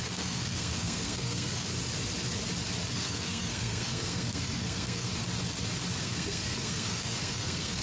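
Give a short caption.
Chopped meat sizzling steadily as it fries in a hot sauté pan.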